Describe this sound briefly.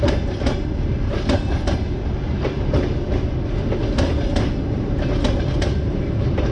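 Sleeper coaches of a departing long-distance passenger train rolling past close by: a steady rumble of wheels on rail, with repeated clickety-clack clicks as the wheelsets cross rail joints.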